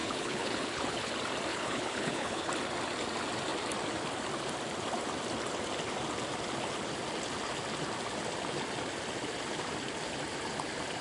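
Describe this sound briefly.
Rain-swollen creek running fast over rocks and small drops, a steady rush of water.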